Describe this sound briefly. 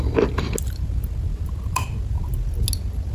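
Close-up crunching bites and chewing of a slab of paste-coated edible clay.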